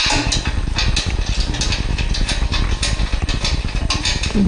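Small metal clicks and clinks of bolts being handled and threaded in by hand into an alternator mounting bracket, over a steady low hum.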